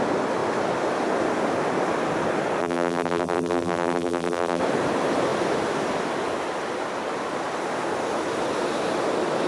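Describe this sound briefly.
Steady rushing of sea surf, with wind.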